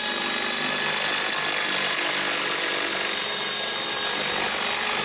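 Radio-controlled model helicopter flying overhead. Its motor and rotors make a steady high whine over a dense rotor noise.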